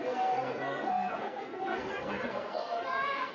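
Overlapping chatter of many voices, several people talking at once with no one voice standing out: sideline spectators at a rugby league match.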